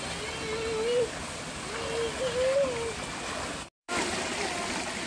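Stream water running steadily, with a high voice rising and falling twice in the first few seconds. The sound cuts out for a moment about four seconds in.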